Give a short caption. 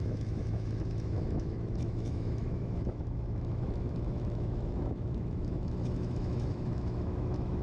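Motorcycle engine idling steadily.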